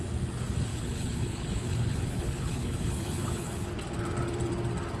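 Riding noise of a Brompton folding bicycle on a concrete sidewalk: wind on the microphone and tyres rolling make a steady low rumble.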